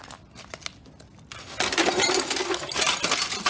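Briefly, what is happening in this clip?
Broken CRT glass shards and plastic housing clinking and rattling. A few scattered clicks come first.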